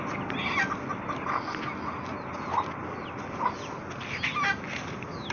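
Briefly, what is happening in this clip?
Backyard chickens clucking and giving short calls at intervals, with scattered brief high chirps.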